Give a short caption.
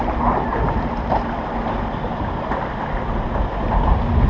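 Water rushing and lapping along the channel of a MACK Rides log flume as the log boat floats down it, with wind buffeting the microphone.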